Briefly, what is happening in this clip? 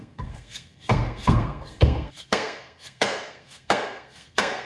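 Oak axe handle being knocked down against a wooden workbench to drive the axe head onto it: a few light taps.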